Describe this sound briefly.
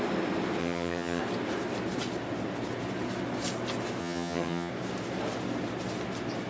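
Steady mechanical hum of kitchen machinery.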